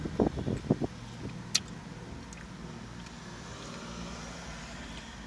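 Close-up chewing of crunchy salad with lettuce, a quick run of crisp crunches that dies away about a second in. After that only a low steady background hum remains, with a single click about one and a half seconds in.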